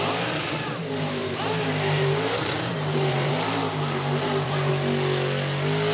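Square-body Chevy mud truck's engine revving hard at full throttle. Its pitch falls and climbs several times as it jumps a hill and ploughs through the mud hole, then holds high near the end.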